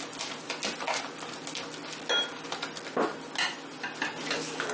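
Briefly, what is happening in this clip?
Silicone spatulas stirring and scraping thick hot-process soap batter in glass bowls, with a few sharp knocks of spatula against glass.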